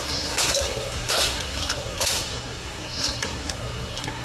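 Short clicks and knocks of Ford C-Max lithium battery cells being shifted by hand and pushed into place, a few sharp ones standing out in the first half, over a low steady hum.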